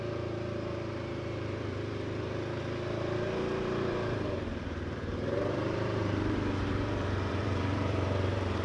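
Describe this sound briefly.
Polaris UTV engine running under throttle as it drives down a muddy trail, getting louder as it comes closer.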